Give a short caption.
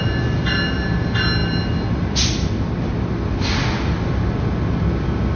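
Bombardier ALP45DP locomotive standing at the platform with a steady low rumble, with a few short hisses of air. Its bell rings briefly.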